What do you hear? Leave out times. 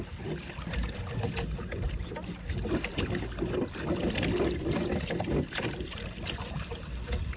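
Wind buffeting the microphone and choppy sea water slapping and rushing against a small outrigger boat's hull, with many short knocks and splashes.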